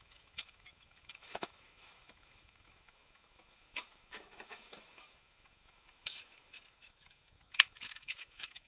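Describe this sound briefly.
Thin stainless steel electrode plates clicking and scraping as they are handled and slid into the slots of a 3D-printed plastic housing. The sound is scattered light metallic clicks.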